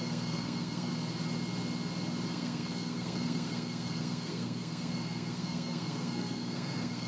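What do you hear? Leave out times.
Engine running steadily at an even pitch: a loud low drone with a thin, high, steady whine over it.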